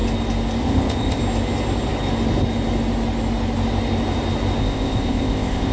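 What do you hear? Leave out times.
A large engine running steadily at constant speed: an even, unbroken drone with a steady hum over it.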